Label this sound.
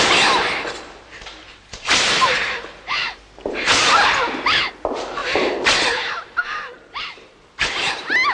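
whip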